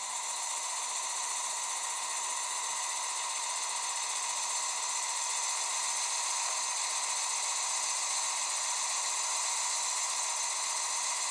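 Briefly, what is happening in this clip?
A steady high hiss.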